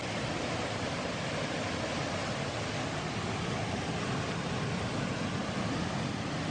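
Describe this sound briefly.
Steady rush of a waterfall and the shallow river cascading over rocks below it.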